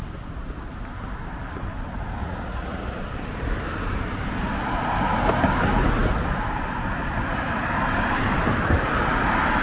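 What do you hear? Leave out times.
Road traffic on a city street: cars passing one after another.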